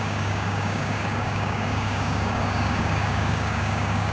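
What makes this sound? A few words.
snow groomer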